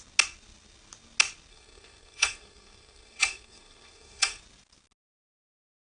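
Watch ticking, one sharp tick a second, five ticks, then it stops.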